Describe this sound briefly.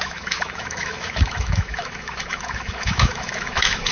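Handling noise of a laptop motherboard being worked loose from its plastic chassis: scattered clicks and light knocks of board against plastic.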